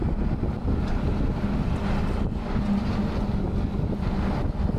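A moving car heard from inside: steady wind and road noise with a low, even engine hum.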